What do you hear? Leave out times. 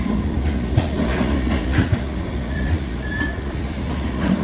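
Passenger train running along the track, heard from inside the carriage: a steady low rumble with the wheels clicking and knocking irregularly over the rails.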